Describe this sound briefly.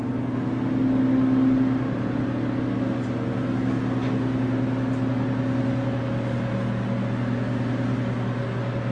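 A steady low mechanical hum, like a running fan or air-conditioning unit, with a few faint clicks.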